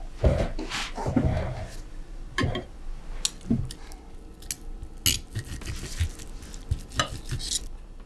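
Knife and fork scraping and clinking on dinner plates as steak is cut, in faint, irregular strokes.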